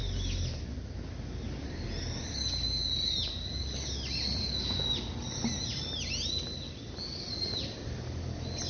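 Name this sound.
songbirds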